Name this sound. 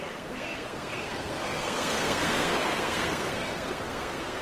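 ocean waves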